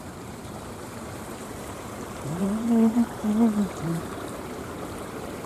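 Steady noise of water trickling through shallow rock pools. About two and a half seconds in, a person's voice calls out briefly, louder than the water, rising then breaking off.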